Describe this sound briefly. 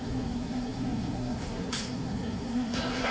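Metal-working sounds on a steel diamond-plate toolbox over a steady machine hum.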